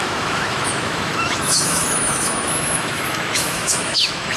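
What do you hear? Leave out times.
Small birds chirping in scattered bursts of quick, high chirps, over a steady background hiss.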